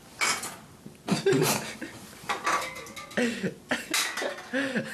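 Toilet paper being pulled and gathered up in a run of short crinkling, rustling bursts, mixed with short bursts of stifled laughter.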